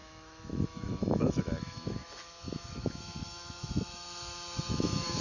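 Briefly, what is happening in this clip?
Electric RC model warbird passing overhead.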